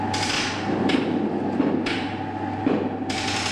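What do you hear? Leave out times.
Hammer blows struck over and over at an uneven rhythm during construction work, over a steady low hum.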